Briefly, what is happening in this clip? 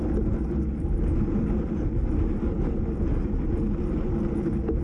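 Steady rumble and wind noise of a fat-tire bike rolling downhill over packed snow, picked up by a camera mounted on the bike.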